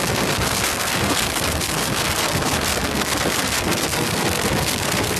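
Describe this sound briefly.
Heavy, steady wind noise on the microphone of a camera mounted on a moving motorcycle, with the bike's engine and road noise underneath.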